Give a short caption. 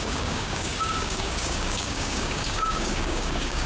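Rain falling on an open umbrella held overhead and on wet pavement: a steady hiss with scattered sharp drop ticks.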